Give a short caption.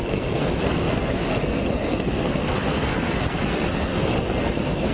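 BMW F650GS motorcycle riding at a steady road speed: constant wind rush on the microphone with the engine running underneath.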